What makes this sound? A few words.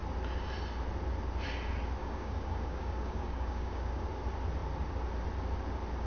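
background hum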